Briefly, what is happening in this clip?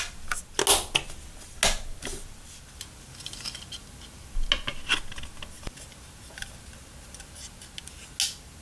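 Plastic handling sounds from a Death Star levitating Bluetooth speaker and its base: scattered clicks, taps and rubbing as the parts are picked up and set down.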